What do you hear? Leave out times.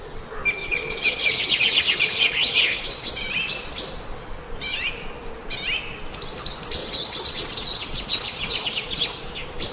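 Birds chirping and singing with high trills and steady whistled notes.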